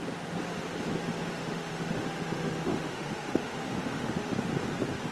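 Steady cabin noise of a moving car: engine and tyre noise, with a low hum that drops out about halfway through.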